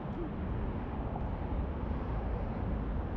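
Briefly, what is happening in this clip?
Steady city street noise with traffic going by.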